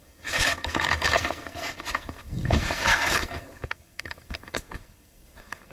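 Dry branches, twigs and leaves scraping and crackling against the mountain bike and its camera as it pushes through brush. Two loud bursts of rustling and scraping are followed by scattered snaps and clicks.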